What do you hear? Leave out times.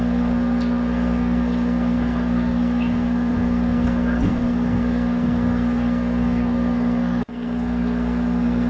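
Steady electric hum of an aquarium pump running, with a few faint ticks.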